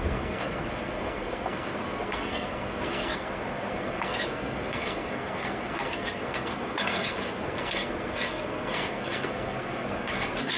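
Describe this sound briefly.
Steel spoon scraping and clinking against a stainless steel thali plate as it scrapes up the last of the curry in one compartment.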